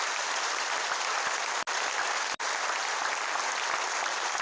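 A large audience applauding steadily, a dense patter of many hands clapping, broken by two split-second dropouts near the middle.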